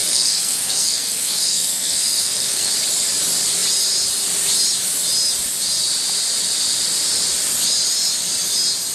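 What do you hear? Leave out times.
A steady, dense chorus of cicadas, a high sizzling hiss with a fine pulsing texture, with a faint steady low hum underneath.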